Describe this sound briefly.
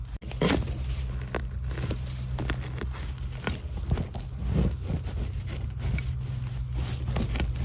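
Dry bamboo leaf litter and twigs crackling and rustling as they are disturbed, with several sharp snaps, over a low steady rumble.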